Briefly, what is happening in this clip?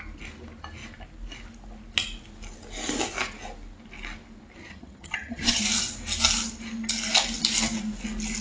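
Mouth-close chewing and crunching of frosted corn flakes soaked in strawberry milk, with a plastic spoon clinking and scraping against a glass bowl between bites.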